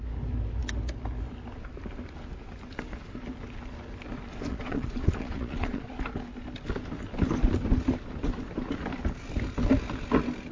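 Mountain bike rolling along a rough dirt trail: the bike rattles and knocks over bumps and roots, over a steady low hum from the tyres.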